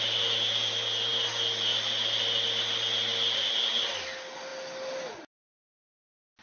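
Electric orbital sander with dust extraction running steadily while dry-sanding a plexiglass panel, then winding down about four seconds in and going silent about a second later.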